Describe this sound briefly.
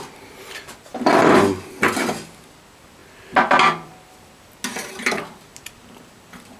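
Handling clatter as a small FASCO blower motor is lifted out of its plastic blower housing and set down on a ribbed metal tray: about five separate bursts of knocks and scrapes of metal and plastic.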